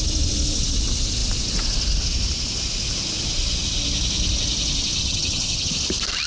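A steady, high-pitched drone of an insect chorus over a low rumble. Near the end comes a brief sound that quickly rises and falls in pitch.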